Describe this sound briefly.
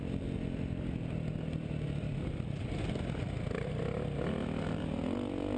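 Dirt bike engine heard from on the bike while racing a motocross track, revving up and dropping back again and again as it accelerates and shifts through the gears.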